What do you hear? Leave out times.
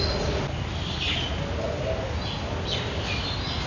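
Many African aviary birds chirping and calling in short, overlapping high notes over the steady rush of a waterfall.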